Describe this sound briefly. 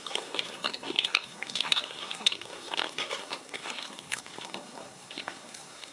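Close-miked biting and chewing of crispy battered fish and fries.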